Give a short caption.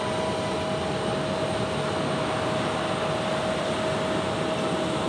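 Jet airliner engines running at taxi power: a steady rush with a constant high whine held throughout.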